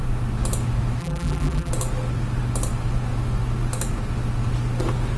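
Computer mouse clicking four times, short sharp clicks a second or so apart, over a steady low hum.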